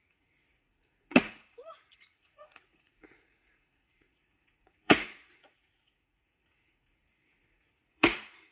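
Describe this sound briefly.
Axe blows splitting a log, each a sharp wooden crack.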